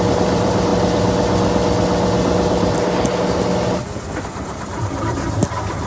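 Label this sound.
washing machine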